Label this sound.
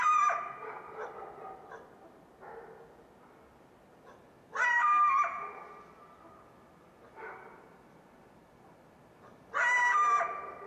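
coyote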